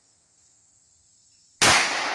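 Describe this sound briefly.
Two 9mm pistol shots from a Smith & Wesson 3953 double-action-only pistol.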